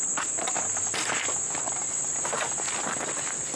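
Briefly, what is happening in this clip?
Insects calling in one steady, high-pitched drone, with footsteps and scattered light clicks.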